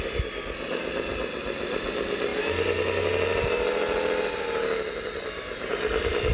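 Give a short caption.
Radio-controlled wheel loader's electric motors whining as the loader is worked, the pitch rising and falling over and over as the bucket and arm are moved. A few low thuds come in the later part.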